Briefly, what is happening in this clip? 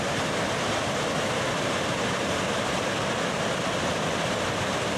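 Gullfoss, a large two-tier waterfall, pouring into its gorge.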